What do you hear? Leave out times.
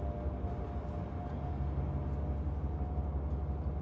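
Car ferry's engines running underway: a steady deep rumble with a faint steady hum above it.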